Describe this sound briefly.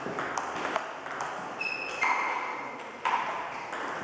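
Table tennis balls clicking in quick succession off bats and the table during multiball training, with the coach feeding ball after ball from a bowl. The clicks run on with only brief gaps.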